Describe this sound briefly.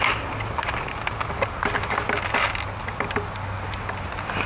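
ICS M4 airsoft electric gun firing, heard close up.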